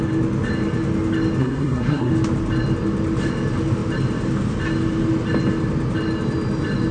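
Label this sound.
train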